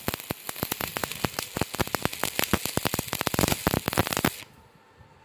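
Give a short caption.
Stick-welding arc crackling and spitting as a joint in steel tube truss members is welded.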